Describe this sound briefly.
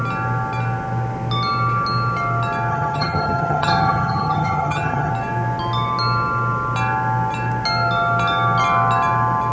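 Simulated wind chimes from an iPhone app: metal tubes struck again and again at random, each note ringing on and overlapping the others.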